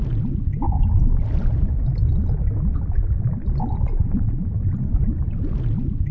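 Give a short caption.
Underwater ambience.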